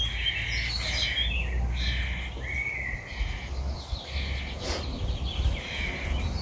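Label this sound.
starling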